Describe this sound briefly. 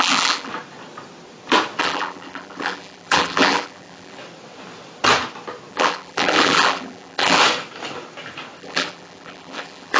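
High-heeled shoes stepping among plastic toy cars scattered on the floor, kicking and crushing them: about eight separate clattering crunches at uneven intervals.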